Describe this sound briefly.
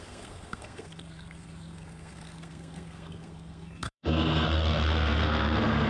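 Bass boat's outboard motor running slowly with a steady low hum.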